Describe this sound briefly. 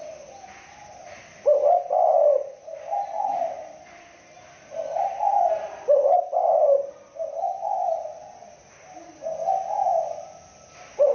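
Big-voiced spotted dove cooing: phrases of three or four coos.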